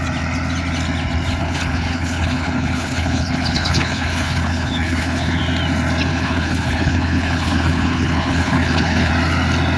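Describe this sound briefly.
John Deere 6603 tractor's diesel engine running steadily under load as it pulls a disc plough through a flooded paddy, growing louder as it approaches.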